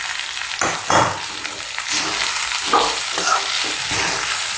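Steel spoon scraping and knocking against a steel kadhai as soaked poha is stirred and turned, with a few sharper scrapes about a second in and around three seconds in, over a steady sizzle of frying.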